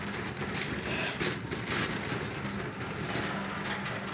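Metal shopping cart rolling across a hard store floor: a steady rattling rumble with a few sharp clicks in the first two seconds, over a steady low hum.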